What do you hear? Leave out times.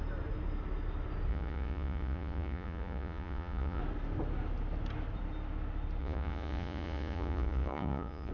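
A heavy tow truck's diesel engine runs steadily while its hydraulic underlift is worked.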